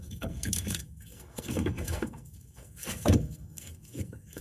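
Scattered metallic clicks and knocks of hand tools and parts being handled as a motor mount is worked free in the engine bay, the loudest a little past three seconds in.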